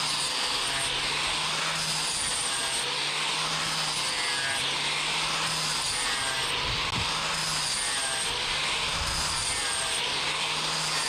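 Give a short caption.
Electric angle grinder with an abrasive disc sanding across a fir board.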